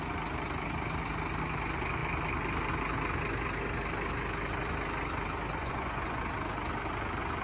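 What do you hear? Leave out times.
Scania P310 tipper's five-cylinder diesel engine idling steadily.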